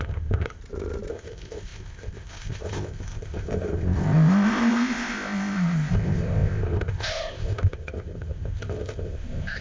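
Safari vehicle's engine idling. A loud sound rises and then slowly falls in pitch for about three seconds near the middle, and a shorter one like it comes near the end.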